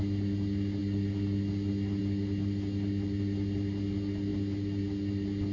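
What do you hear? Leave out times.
Sharp (Vestel) front-loading washing machine running during a 90° boil wash: a steady motor hum as the drum turns the laundry through hot soapy water.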